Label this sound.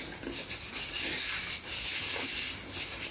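chewing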